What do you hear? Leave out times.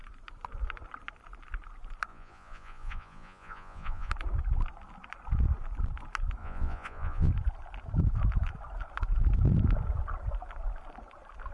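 Underwater sound picked up by a camera carried by a swimming snorkeller: irregular low rumbles and thumps of water moving around the camera, over a steady hiss, with scattered sharp clicks.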